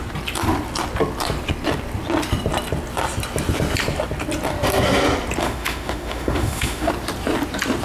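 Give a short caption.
People eating by hand at a table, chewing and crunching food, with many irregular small clicks and smacks.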